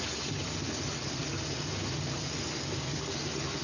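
Kitchen faucet running into a stainless steel sink while hands are scrubbed with a sponge: a steady hiss of water.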